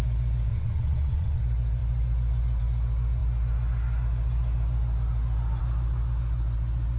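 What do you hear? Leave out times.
1980 Chevrolet K10 pickup's engine idling steadily, a continuous low rumble.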